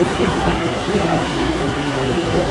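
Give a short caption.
Electric limited express train pulling out and gathering speed past the platform.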